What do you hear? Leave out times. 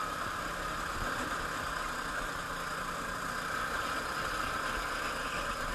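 Go-kart engine running hard through a lap, heard from on board the kart, its pitch drifting up and down a little with the corners.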